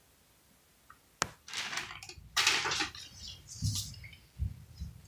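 Kitchen handling noises: a sharp click, then two short bursts of hissing, scraping noise, then a few dull low bumps near the end.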